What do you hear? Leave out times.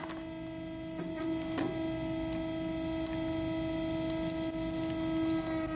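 Hydraulic press running with a steady pump hum while the ram crushes objects, with scattered sharp cracks and creaks from the objects giving way.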